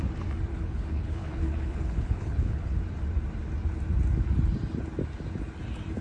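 Vehicle cabin noise while driving slowly: a steady low rumble of engine and road with a faint steady hum above it.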